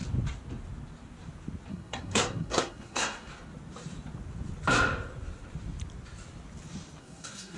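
Light-gauge metal framing studs clanking as they are handled and set down on the ground: several sharp metallic knocks about two to three seconds in, and a louder one about five seconds in.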